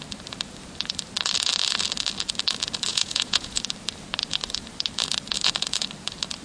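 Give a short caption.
Spruce-sap candle crackling as the resin burns.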